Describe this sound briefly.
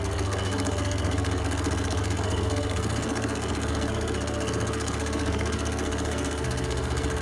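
Bernina Q20 sit-down longarm quilting machine running steadily, its needle stitching rapidly through the quilt layers with a fast, even mechanical patter over the motor's hum.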